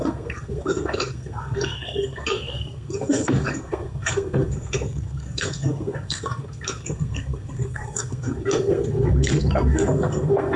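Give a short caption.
Close-miked chewing of sushi with the mouth closed.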